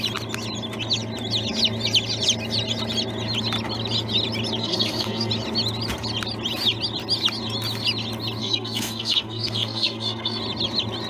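Newly hatched chicks peeping continuously, many short high-pitched downward-slurred peeps overlapping several times a second, over a steady low hum.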